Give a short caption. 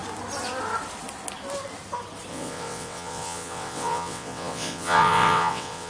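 Orpington chickens clucking softly with scattered short notes.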